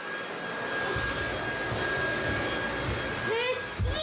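Vacuum cleaner running steadily: an even rush of air with a thin high whine from the motor.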